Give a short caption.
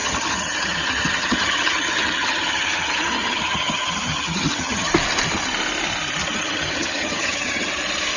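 Battery-powered electric olive harvesters running: pole-mounted combs buzz and rattle steadily through the olive branches, shaking olives and leaves down onto the harvest tarp.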